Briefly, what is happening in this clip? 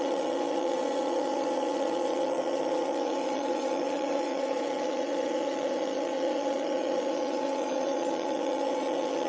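Aquarium air pump running with a steady electric hum made of several held tones, unchanging throughout.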